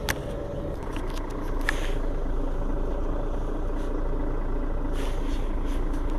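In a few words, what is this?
bus engine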